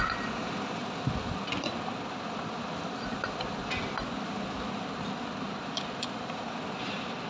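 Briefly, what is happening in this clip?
Metal clinks and taps from tools against a truck starter motor's casing.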